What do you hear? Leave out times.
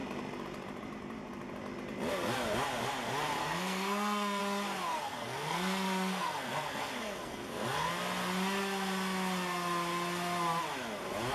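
Chainsaw up in the tree, its engine revving up and falling back again and again, with the saw's noise steady in between as it cuts limbs.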